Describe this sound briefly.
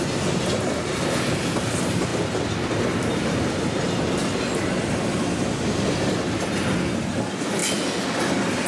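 Loaded double-stack intermodal freight cars roll past, the wheels making a steady, loud noise on the rails.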